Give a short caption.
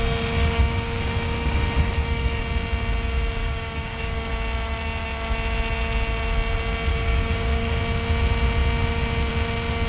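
Multiplex Easy Star RC plane's electric pusher motor and propeller running at a steady high whine, heard from a camera on the airframe with wind rush underneath.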